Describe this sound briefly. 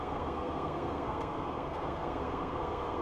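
Steady cockpit noise of a Cessna Citation Encore business jet in flight: a constant rush of airflow and engine noise.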